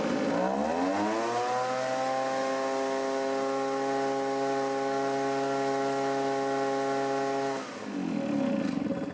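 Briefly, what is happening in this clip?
Homelite two-stroke backpack leaf blower engine running.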